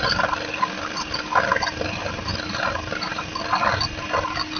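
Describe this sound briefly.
Handheld electric whisk running in a ceramic bowl.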